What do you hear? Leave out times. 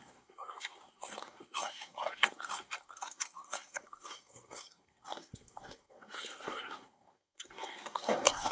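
A person chewing and crunching food with the mouth, in irregular bites and wet smacks.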